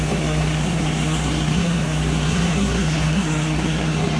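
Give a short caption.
Woodland Mills HM130 portable band sawmill running steadily under its Kohler engine while the blade cuts through a red pine log.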